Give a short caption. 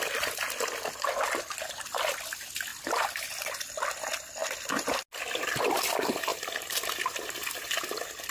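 Shallow muddy water splashing and trickling as hands pat wet mud and bare feet wade through it: many small, irregular splashes and squelches over a faint steady trickle.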